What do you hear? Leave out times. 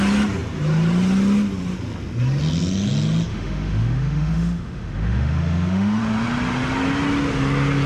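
An off-road 4x4's engine revving in a series of quick rises.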